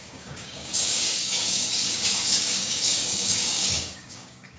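A water tap running in a steady hiss for about three seconds, turned on about a second in and shut off abruptly.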